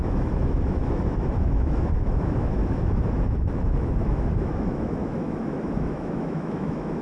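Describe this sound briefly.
Wind buffeting the microphone, a steady rushing noise with a heavy low rumble.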